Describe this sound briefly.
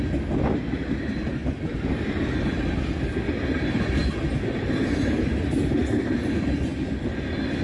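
Freight train's tank cars and boxcars rolling steadily past: a continuous rumble of steel wheels on rail with clacking over rail joints and a faint thin squeal above it.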